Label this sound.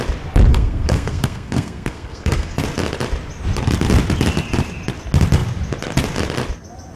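firecracker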